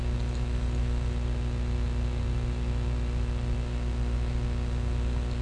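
Steady low electrical hum, several even tones with a faint hiss over them, unchanging throughout; background noise of the recording, no speech.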